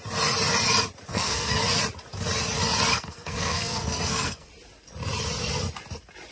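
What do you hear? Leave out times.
Hand ice auger's blades biting and shaving through ice as the crank is turned.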